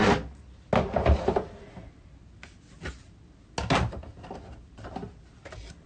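Plastic cutting plates and a magnetic platform being handled and slid into a Big Shot die-cutting machine: a few short knocks and scrapes, the loudest at the start, about half a second in and about three and a half seconds in.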